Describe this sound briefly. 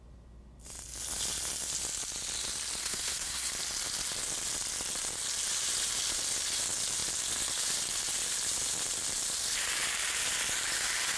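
Marinated pork slices sizzling on a hot, oiled ridged grill pan.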